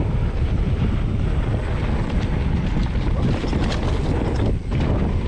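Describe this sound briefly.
Wind buffeting an action camera's microphone on a mountain bike riding fast down a dirt singletrack, with tyres rumbling and scattered clicks and rattles from the bike over bumps.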